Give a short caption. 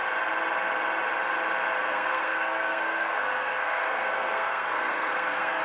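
Competition car audio system played at full volume in a sound-off, a steady, loud bass-heavy buzz that overloads the microphone.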